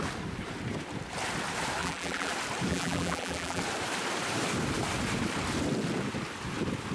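Water rushing and hissing past the hull of a Norseboat 17.5 sailboat surfing fast downwind, mixed with wind buffeting the microphone. The rushing gets louder about a second in, and gusts of wind rumble near the end.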